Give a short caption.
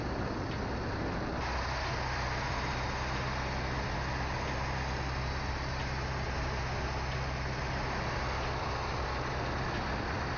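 BMW R 18 Transcontinental's 1802 cc two-cylinder 'Big Boxer' engine running at a steady low-speed cruise, a deep even hum, with road noise.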